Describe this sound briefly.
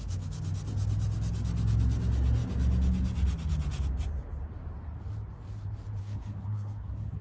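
Soft-bristled detail brush scrubbing a soapy fabric hood insulation pad in quick, steady strokes.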